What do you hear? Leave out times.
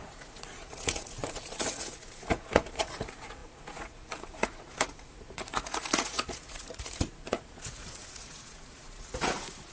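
Plastic wrapping crinkling and tearing as a Panini Select hybrid trading-card box is opened, with foil card packs rustling as they are pulled out and set down. Scattered crackles and light taps throughout.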